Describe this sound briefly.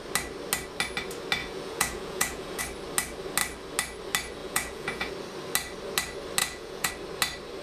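Hand hammer striking red-hot steel bar stock on an anvil while forging a drawknife blade.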